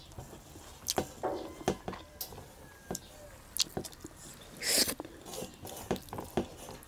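Close-up eating sounds: chewing and lip smacks with scattered small clicks from fingers working rice on steel plates, and a short louder breathy hiss about four and a half seconds in.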